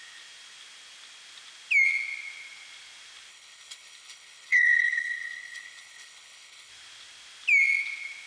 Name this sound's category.
Soundscapes > Nature